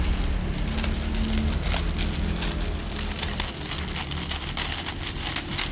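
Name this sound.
plastic packet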